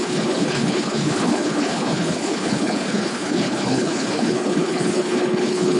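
Four-spindle ATC CNC router running, its gantry travelling over the board as one spindle works: a steady machine hum with a held tone through it.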